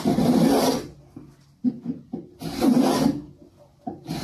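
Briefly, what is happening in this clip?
Spokeshave cutting along the corner of an oak board held in a bench vise.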